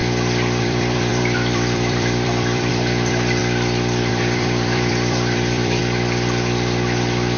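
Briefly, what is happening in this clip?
Aquarium pump humming steadily, with water trickling through the tank's circulation.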